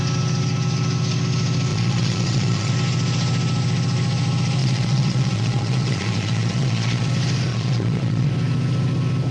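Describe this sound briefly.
Class 68 diesel-electric locomotive's Caterpillar V16 engine running loud and steady, heard from inside a passenger coach of the train it is hauling.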